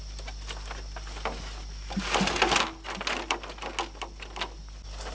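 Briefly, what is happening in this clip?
Split bamboo strips clattering and knocking against each other and the frame as they are carried and stood upright.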